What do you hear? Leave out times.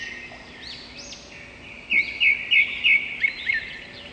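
Birds chirping and calling.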